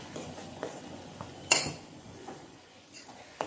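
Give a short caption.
A spoon stirring a damp gram-flour and semolina mixture in a stainless-steel bowl.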